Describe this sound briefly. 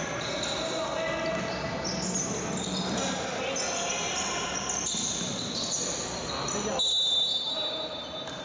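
Basketball game sounds in a large indoor hall: the ball bouncing on the court amid players' and spectators' voices, all echoing in the hall.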